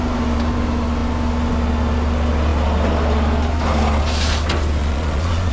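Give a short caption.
Heavy diesel engines of a Caterpillar crawler excavator and a dump truck running, with the excavator's engine pitch sagging and recovering as it works its hydraulics.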